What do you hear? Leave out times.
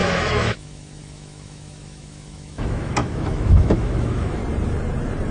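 A car engine revving, its pitch rising and falling, in sections that start and stop abruptly, with quieter engine running between them.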